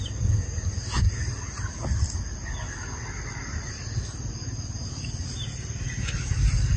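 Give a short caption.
Outdoor forest ambience: insects buzzing steadily at a high pitch throughout.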